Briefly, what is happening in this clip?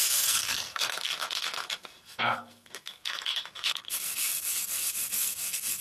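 Hand sanding on the bare steel tray of a wheelbarrow.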